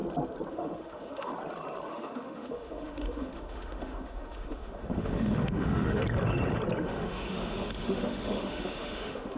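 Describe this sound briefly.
Scuba regulator breathing underwater.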